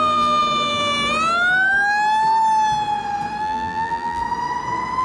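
Fire truck siren wailing: one loud, long tone that dips slightly, then climbs over about a second and a half and keeps rising slowly.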